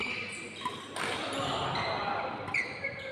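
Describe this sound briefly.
Badminton doubles rally: a run of sharp racket hits on the shuttlecock, mixed with short high squeaks of court shoes on the floor.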